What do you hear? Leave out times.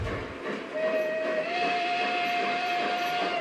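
Lionel Legacy Pennsylvania B6sb 0-6-0 switcher model's onboard sound system blowing its steam whistle: a short toot.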